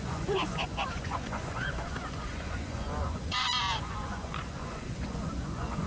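A single loud, harsh waterfowl call lasting about half a second, a little past halfway, over faint scattered bird calls and a low steady rumble.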